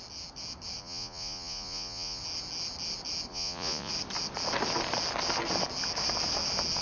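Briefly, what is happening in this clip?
Insects chirring in a steady, rapidly pulsing high-pitched chorus.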